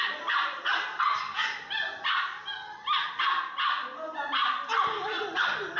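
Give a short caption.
Two pinschers, a tan puppy and a black adult, barking and yipping at each other in an aggressive face-off.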